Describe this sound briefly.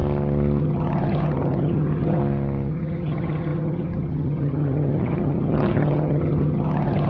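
Vintage propeller fighter plane's piston engine droning steadily in flight, with slight swells in level.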